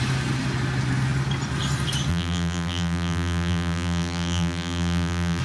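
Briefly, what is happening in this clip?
Small Komatsu crawler bulldozer's diesel engine running steadily under load with a low hum while it pushes soil.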